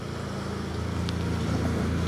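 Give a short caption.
A motor vehicle's engine running steadily.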